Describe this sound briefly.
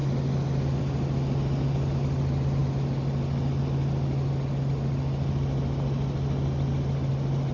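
Helicopter in flight: a steady drone of rotor and engine.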